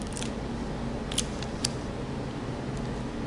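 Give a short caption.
Protective tape being peeled off a laptop motherboard.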